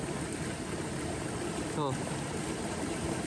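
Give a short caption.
Steady rushing noise of running water, even and unbroken throughout.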